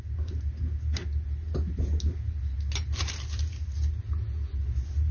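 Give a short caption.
Light clicks and rustles of fingers handling and twisting stripped copper wire ends together for a splice, over a steady low rumble.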